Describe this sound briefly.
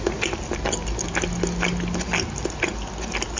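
Close-miked chewing of a khinkali dumpling: soft, wet mouth clicks and smacks at irregular intervals.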